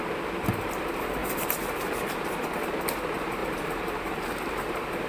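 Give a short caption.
Steady background room noise with a few faint, short taps and knocks as cardboard tubes are handled and set down on a hard floor.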